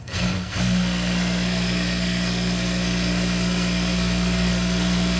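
Jack A2B industrial sewing machine running steadily at speed to wind a bobbin, a steady motor hum with a whir. It starts just under a second in.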